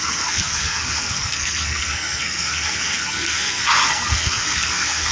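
Wind buffeting the microphone in irregular low gusts over a steady outdoor hiss, with a brief louder rush about three and a half seconds in.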